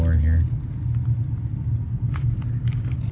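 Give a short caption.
Plastic bags crinkling in irregular bursts as water-filled bags of coral are handled and packed into a soft-sided lunchbox cooler, over a steady low room hum.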